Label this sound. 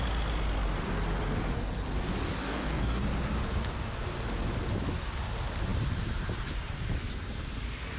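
wind noise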